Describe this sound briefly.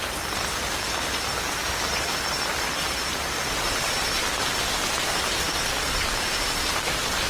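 Steady monsoon rain falling on and through the leaves of a plum tree: a dense, even patter of drops that never lets up. A thin, steady high tone runs alongside it.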